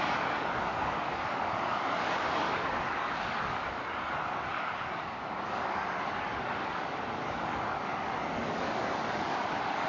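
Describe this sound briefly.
Steady motorway traffic noise: the tyres and engines of cars and lorries passing on the carriageway below, an even continuous hiss that swells and dips slightly as vehicles come and go.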